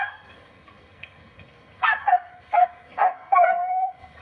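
Hunting dog yelping on the chase: one short cry at the start, then a quick run of about five high yelps about two seconds in, the last one drawn out into a longer held note.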